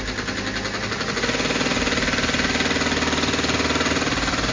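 Cordless drill spinning the crank of a mostly 3D-printed single-piston air compressor, the motor running steadily and the piston pumping in a fast, even rhythm as it fills a soda-bottle tank with compressed air. The sound steps up in level about one and a half seconds in, as the drill gathers speed.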